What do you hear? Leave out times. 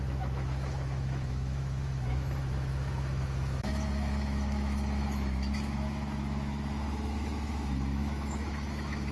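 Komatsu D20P bulldozer's diesel engine running steadily under load. Its pitch shifts a few times.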